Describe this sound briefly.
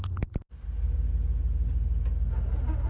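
Pickup truck engine idling steadily with a low rumble, hooked up by jumper cables to charge a battery.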